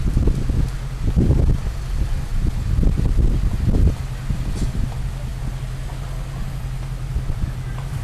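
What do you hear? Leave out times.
Street noise with heavy wind rumble buffeting the microphone.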